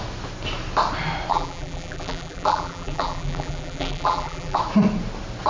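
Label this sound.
table tennis ball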